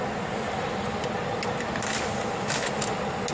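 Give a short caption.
Steady rumble of a Mi-8-type military helicopter running on the ground, its rotor turning.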